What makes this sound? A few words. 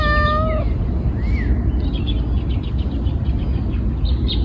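cat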